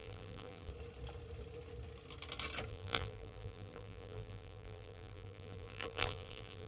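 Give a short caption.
Drivetrain of a Shimano Dura-Ace AX road bike turning in a stand: the chain runs with a steady whir, broken about a dozen times by sharp clacks and short rattles as the front derailleur shifts the chain between the chainrings.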